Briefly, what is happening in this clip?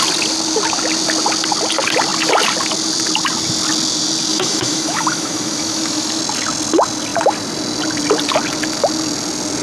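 A hooked carp splashing at the water's surface in irregular bursts while it is played on the line.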